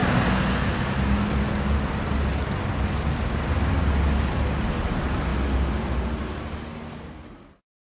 Μιχαήλ Καραολή, Ξάνθη, Ελλάδα - Mpaltatzi Square/ Πλατεία Μπαλτατζή 12:45
Medium traffic, people passing by.
Περιφέρεια Ανατολικής Μακεδονίας και Θράκης, Αποκεντρωμένη Διοίκηση Μακεδονίας - Θράκης, 12 May